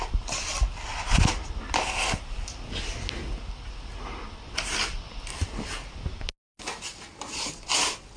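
Handling noise from a cardboard replica Mosin-Nagant rifle: irregular rustling, scraping and light tapping of cardboard as it is gripped and its bolt is worked, with a dull knock about one and a half seconds in. The sound cuts out briefly about two-thirds of the way through.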